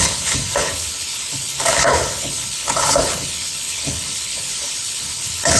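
Kitchen knife chopping a white onion on a wooden cutting board: separate, unevenly spaced knocks of the blade through the onion onto the board, some with a short metallic ring.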